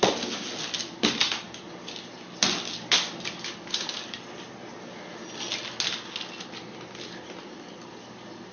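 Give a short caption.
Irregular clicks, taps and knocks of ragdoll kittens playing on a hardwood floor and stairs.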